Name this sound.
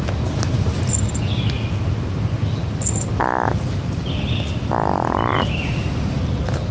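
crow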